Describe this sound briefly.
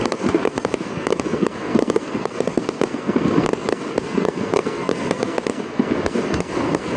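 Aerial fireworks display.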